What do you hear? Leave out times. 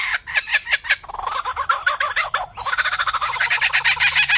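Lyrebird singing.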